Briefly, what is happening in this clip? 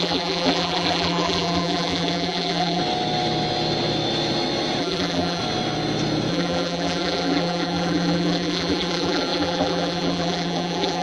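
PVC/ASA corrugated roof tile extrusion line running: a steady machine drone with several steady tones.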